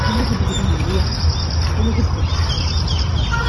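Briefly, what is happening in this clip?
Insects chirring in a steady, finely pulsing high trill over a low rumble.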